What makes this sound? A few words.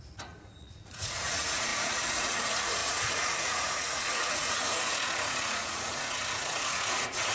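power tool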